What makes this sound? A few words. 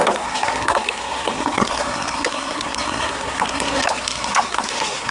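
pliers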